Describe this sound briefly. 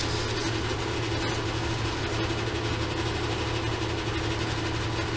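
Wood lathe running steadily with a low motor hum, the workpiece spinning in the chuck.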